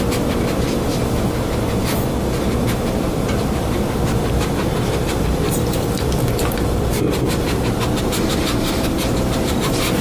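Senior chihuahua licking and nosing a plate, with faint scattered licking clicks and light panting. There is one short, louder low sound about seven seconds in.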